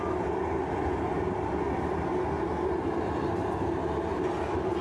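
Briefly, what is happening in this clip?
Steady roar of a glassblowing studio's gas-fired furnace and burners, with a few faint taps.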